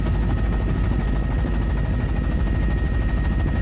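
Helicopter heard on board in flight: a loud, steady rotor and engine drone with a thin steady whine above it.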